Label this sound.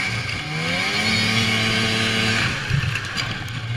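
snowmobile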